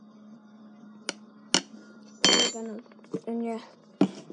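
A metal spoon clinking and knocking against a plastic cup: a handful of sharp knocks, the loudest ringing briefly about two and a half seconds in.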